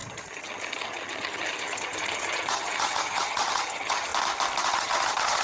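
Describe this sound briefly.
Many marbles rolling down a wooden marble run, clattering along the wooden tracks and against each other in a dense run of rapid clicks.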